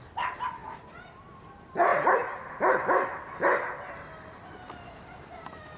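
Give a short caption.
German Shepherd barking in two runs of about four loud barks.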